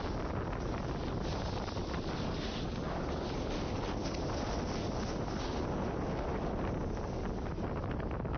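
Wind buffeting the camera microphone as a snowboard runs down a groomed slope. A hiss of the board's edge scraping the snow swells and fades with the turns.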